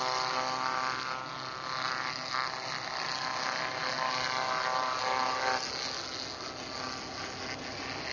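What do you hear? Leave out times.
Wood veneer crusher running under load.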